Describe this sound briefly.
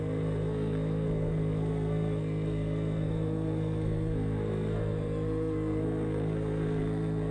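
A RIB's engine running steadily at speed, a constant drone that holds its pitch, over the rush of the wake.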